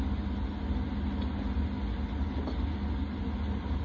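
Steady low hum with a faint hiss: room tone, with no speech.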